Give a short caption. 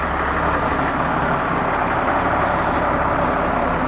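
Steady low mechanical rumble and hum, like a vehicle engine or machine running nearby.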